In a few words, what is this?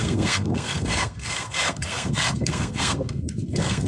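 hand saw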